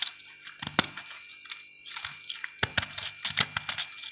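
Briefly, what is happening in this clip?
Freezer frost crackling and crunching.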